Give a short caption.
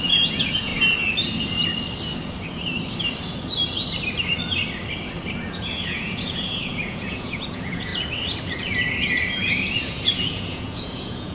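Several songbirds singing at once, a busy overlapping run of chirps and trills over a low steady hum.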